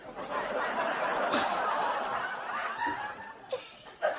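Studio audience laughing. It swells up in the first half second, dips briefly near the end and picks up again.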